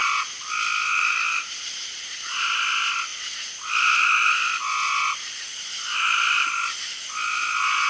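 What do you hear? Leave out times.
Frogs calling.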